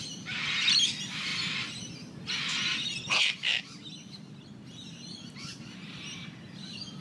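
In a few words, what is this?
birds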